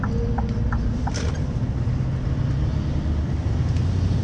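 Scania V8 lorry heard from inside the cab: the engine and road noise drone steadily, with the last few ticks of the indicator relay at the start, and the engine note grows louder about halfway through as the truck accelerates.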